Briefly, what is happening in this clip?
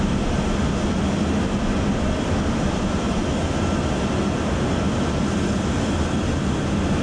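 Boeing C-17A Globemaster III's Pratt & Whitney F117 turbofan engines running loud and steady: an unbroken jet roar with a faint steady whine.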